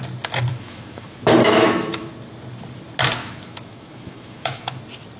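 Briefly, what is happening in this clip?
Small clicks and scrapes of a screwdriver and fingers prying at the battery compartment cover of a small metal-cased portable TV.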